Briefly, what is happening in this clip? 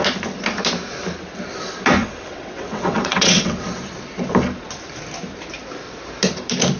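Scattered knocks and clicks of the wooden panels of a flat-pack cabinet being handled and fitted together.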